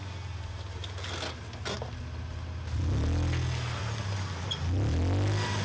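Toyota Tacoma's engine pulling at low speed as the truck crawls over boulders, revving up twice. There are a few sharp knocks of the tires or underbody on rock about a second in.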